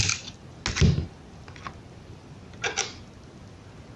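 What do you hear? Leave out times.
Handling noise from the opened netbook: irregular clicks and light taps in scattered clusters with short quiet gaps.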